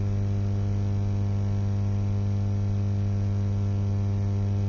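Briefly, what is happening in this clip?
Steady low electrical hum with a faint hiss, unchanging throughout.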